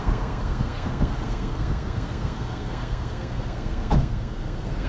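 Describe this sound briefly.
Low, steady rumble of an idling car and passing road traffic.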